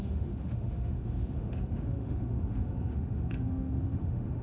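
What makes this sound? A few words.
car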